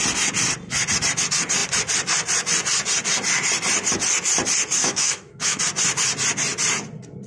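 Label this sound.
sandpaper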